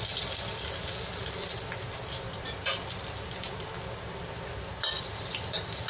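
Minced garlic sizzling in hot cooking oil in a wok, a steady hiss throughout. A spatula knocks against the wok a few times in the second half as the garlic is stirred.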